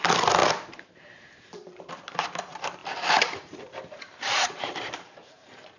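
A blade slitting the packing tape along a cardboard shipping box, with the tape ripping open at the start and again about half a second in. Then the cardboard flaps are folded back, scraping and rustling against each other.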